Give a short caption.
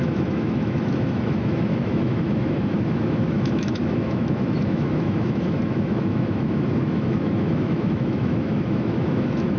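Cabin noise inside a Boeing 737-800 descending on approach: the CFM56-7B turbofans' steady hum with a few constant tones over loud, even rushing airflow, heard at a window seat over the wing.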